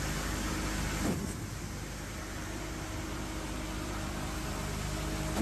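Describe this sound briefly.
Truck-mounted concrete boom pump running, its truck engine holding a steady note.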